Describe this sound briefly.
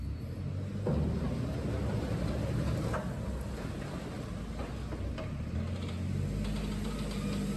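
Diesel engine of a JCB TM310S pivot-steer telehandler running under load.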